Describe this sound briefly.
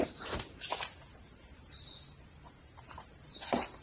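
Steady, high-pitched chorus of forest insects.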